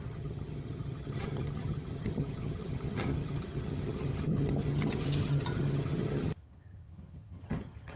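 A steady low mechanical hum with a few faint clicks of a computer mouse and one heavier thump about four and a half seconds in. The hum cuts off suddenly, leaving a quiet room with two short soft thuds.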